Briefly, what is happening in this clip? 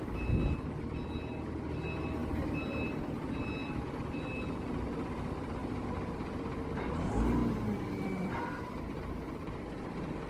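Forklift engine running under load.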